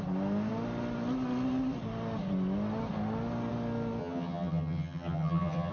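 Nissan Silvia drift car's engine pulling hard at high revs, heard from inside the cabin. Its pitch rises and falls as the throttle is worked through the corners, dropping away for about a second near the middle before climbing again. Tyres squeal in the slides.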